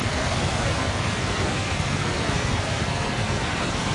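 Loud, steady rush of fast-flowing water: a continuous noise with no breaks.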